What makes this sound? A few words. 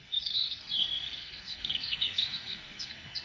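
songbird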